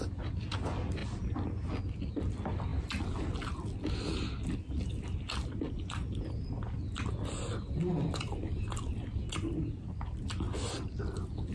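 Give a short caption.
A person chewing and biting food, with wet mouth clicks and smacks while eating rice and fish curry. Many short clicks are scattered throughout.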